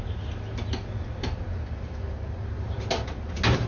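Steady low hum with a few faint clicks, then a single loud knock near the end.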